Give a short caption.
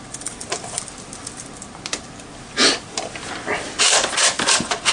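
Handling noise from speaker cable being worked at an opening in the drywall: scattered clicks, rattles and rustles in bursts.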